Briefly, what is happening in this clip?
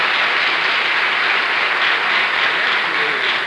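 Studio audience applauding steadily.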